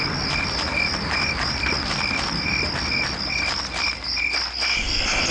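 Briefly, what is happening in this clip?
Crickets chirping in a steady, even rhythm.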